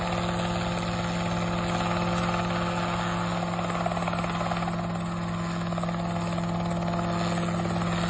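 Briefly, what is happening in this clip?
Small open-frame single-seat helicopter hovering low.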